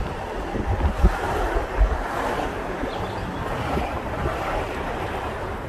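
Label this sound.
wind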